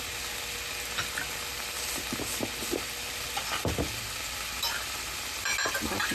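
Tofu cubes sizzling steadily in a nonstick frying pan with a little liquid and sesame oil. A few light clicks and knocks sound over it, the loudest about five and a half seconds in.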